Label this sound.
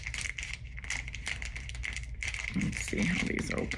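plastic packaging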